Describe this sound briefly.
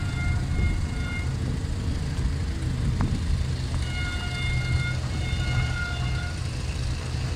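Horn of a distant approaching HGMU-30 R diesel locomotive sounding three long blasts.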